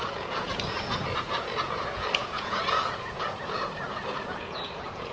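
A waterbird nesting colony of egrets, herons, roseate spoonbills and cormorants calling: a steady chorus of many overlapping short calls at once, with one sharp click about two seconds in.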